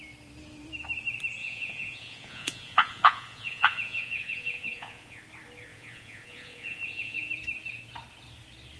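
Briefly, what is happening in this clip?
Wild turkeys calling in runs of short, evenly spaced notes, with gobbling.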